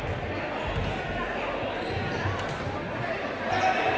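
A futsal ball thudding on a gymnasium's hardwood floor several times, under voices and crowd chatter echoing around the hall.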